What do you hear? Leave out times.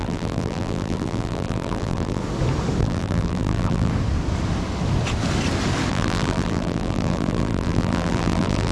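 Sea surf breaking and washing around a shoreline rock in repeated swells, with wind buffeting the microphone.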